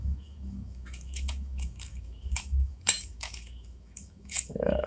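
Scattered light metal clicks and ticks as the aluminium handle of a Hammerhead Flanker 1000 spinning reel is worked loose and taken off the reel body, over a low rumble of handling during the first few seconds.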